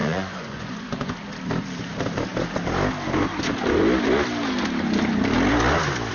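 Trials motorcycle engine revving up and down in repeated bursts as the rider picks a way up a rocky streambed. The revs are highest around the middle.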